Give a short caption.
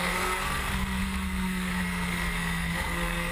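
Suzuki GSX-R1000 K7's inline-four engine heard from the fairing at track speed over steady wind rush.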